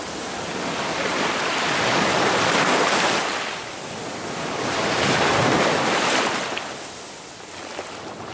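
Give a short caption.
Ocean surf.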